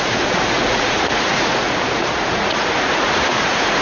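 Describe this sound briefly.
Sea surf washing on a rocky shore: a steady rushing that slowly grows louder.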